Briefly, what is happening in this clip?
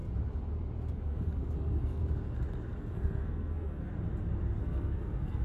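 Route bus running, heard from inside the cabin: a steady low engine and road rumble.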